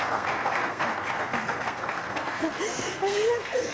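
Studio audience applauding, with voices calling out and laughing over the clapping in the last second and a half.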